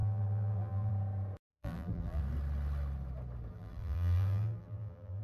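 Rock crawler's engine running and being revved, its pitch rising and falling as the throttle is worked, with a higher rev about four seconds in. The sound cuts out completely for a moment a little over one and a half seconds in.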